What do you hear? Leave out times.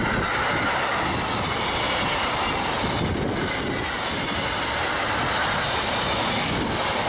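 Container freight train passing close by: a steady rumble and clatter of wagons over the rails.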